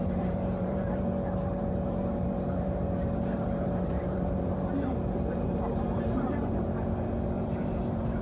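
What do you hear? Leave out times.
Steady hum inside an SMRT C151 train car, holding several constant tones throughout, with passengers talking in the background.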